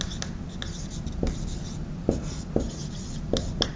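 Marker pen writing on a whiteboard: a few faint, short strokes about a second apart.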